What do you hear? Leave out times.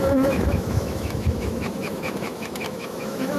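Honeybees buzzing over the open top bars of a ten-frame hive: a steady hum.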